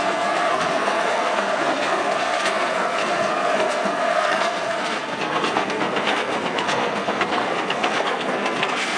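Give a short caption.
Sawmill log-handling machinery running: chain conveyors and log decks carrying logs with a continuous metallic clanking and rattling.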